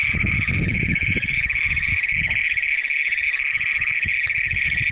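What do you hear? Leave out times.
Chorus of Great Plains toads: many males giving long, harsh trills that overlap into one continuous, really loud roar, with shorter chirps repeating above it.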